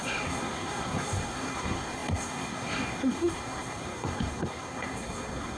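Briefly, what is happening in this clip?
Hens clucking softly now and then, over scattered sharp clicks and knocks.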